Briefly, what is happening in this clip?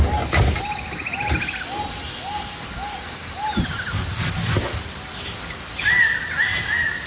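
A kitchen knife cutting through fruit and vegetables onto a wooden chopping board.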